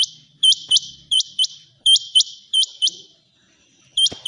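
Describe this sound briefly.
Rain quail calling.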